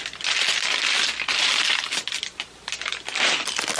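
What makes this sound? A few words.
plastic bag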